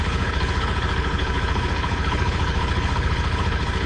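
KTM 390 Adventure's single-cylinder engine idling with a steady, even low pulse, shortly after being started.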